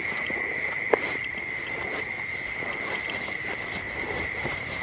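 Steady high-pitched trill of night insects such as crickets, with one short falling squeak about a second in.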